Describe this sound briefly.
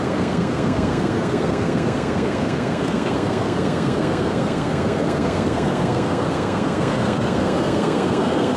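Steady rush of a fast river running over rocks and riffles.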